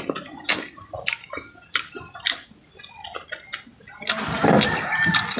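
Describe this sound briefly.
Close-miked eating sounds of a person eating by hand.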